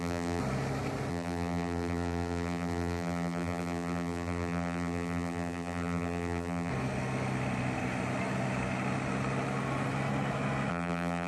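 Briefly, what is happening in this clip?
Farm tractor engine running steadily while pulling a plough through a flooded rice paddy, growing gradually fainter as it moves away.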